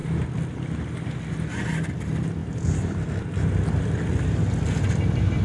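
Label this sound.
ship engine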